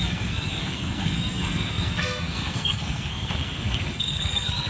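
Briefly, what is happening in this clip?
Busy street traffic heard from a moving vehicle: steady engine and road rumble, with several short vehicle horn toots from the motorbikes, auto-rickshaws and buses around it.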